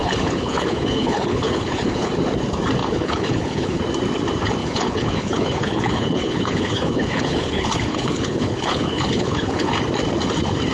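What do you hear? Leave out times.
Steady low rumble of harbour background noise, with scattered light knocks and clicks from work on the dock.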